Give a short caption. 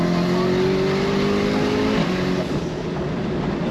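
Twin-turbo LT2 6.2-litre V8 of a C8 Corvette heard from inside the cabin at full throttle.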